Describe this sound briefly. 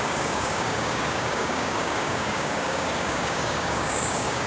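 Steady outdoor rushing noise of wind in the trees and on the microphone.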